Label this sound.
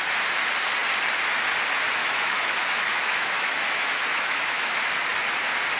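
noise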